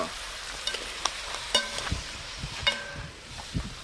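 Metal spoon stirring vegetables in a steel pot over a steady sizzle. The spoon clinks against the pot several times, and each clink leaves a short ringing tone.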